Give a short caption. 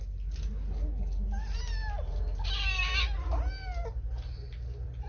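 Cats meowing repeatedly: about six separate calls, some held and some falling in pitch.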